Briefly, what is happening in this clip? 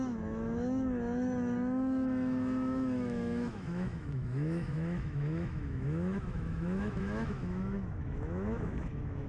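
Snowmobile engine at high revs while riding through deep powder.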